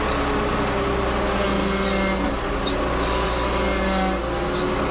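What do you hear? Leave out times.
Diesel engine of a tractor loader-backhoe working under hydraulic load, its pitch rising and falling as it revs.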